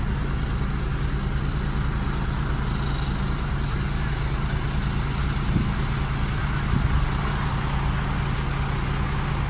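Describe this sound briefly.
Construction machine engine running steadily, a constant low drone that does not change in speed.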